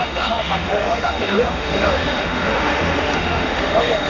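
A man talking at close range, over a steady background murmur of an arena crowd.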